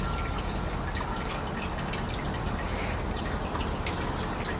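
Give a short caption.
Water pouring steadily from a spout.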